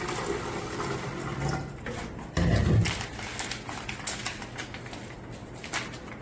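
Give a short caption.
Water pouring from a plastic measuring jug into a plastic calf feeding bottle.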